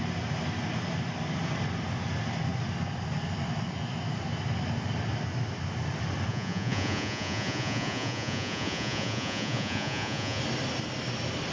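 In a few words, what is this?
loudspeaker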